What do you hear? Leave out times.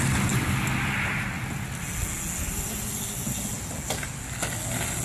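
Child's small electric dirt bike riding along a gravel and asphalt driveway.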